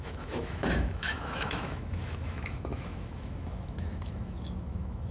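A flat-bladed screwdriver prying at the steel rear hub cover of a VW Beetle, giving a sharp metallic knock about half a second in and a couple of lighter clinks as the cover is worked loose from the brake backing plate. After that come soft handling sounds as the cover is gripped by hand.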